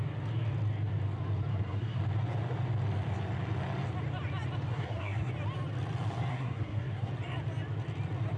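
Stock-car engines running in a steady low drone, with many voices chattering over it.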